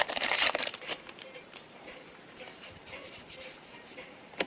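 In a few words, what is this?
card wrapper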